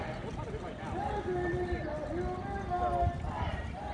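Indistinct voices of a group of people outdoors, with the thud of footsteps and a low rumble from the microphone being carried along on foot.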